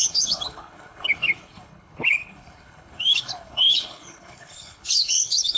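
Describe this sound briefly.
Songbird singing.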